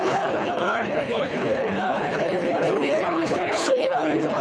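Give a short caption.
Several men talking over one another: a babble of overlapping voices with no single speaker clear.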